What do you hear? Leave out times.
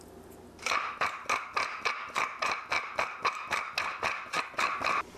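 Immersion blender pureeing tomato soup in the saucepan: a short burst, a brief pause.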